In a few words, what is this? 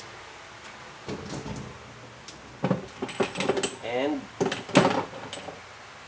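kitchenware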